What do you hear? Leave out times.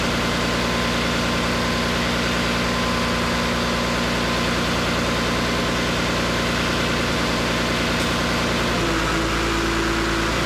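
Cat D3C Hystat dozer's diesel engine running steadily.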